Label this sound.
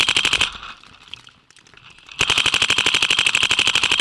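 paintball marker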